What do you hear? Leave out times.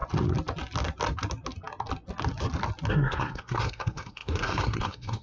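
Typing on a computer keyboard.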